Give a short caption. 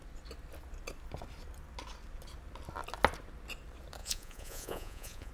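A person chewing and biting food close to the microphone: scattered wet mouth clicks and small crunches.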